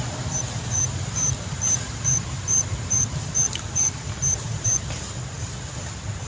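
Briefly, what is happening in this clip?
An insect chirping.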